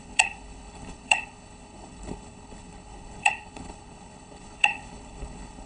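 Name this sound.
click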